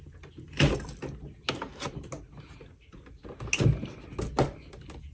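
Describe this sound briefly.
Clicks, knocks and clinks from handling a Nespresso Vertuo Next coffee machine and its capsules: the head is opened, a capsule is set into the holder and the head is shut.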